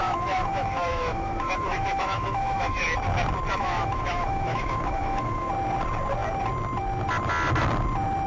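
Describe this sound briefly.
Police siren, loud, first in a two-tone hi-lo pattern.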